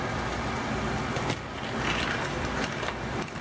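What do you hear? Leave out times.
Crab claws in ginger garlic sauce bubbling and hissing in a hot pan.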